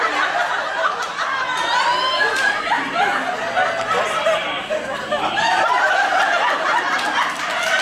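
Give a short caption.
Audience laughing and chattering, many voices overlapping steadily.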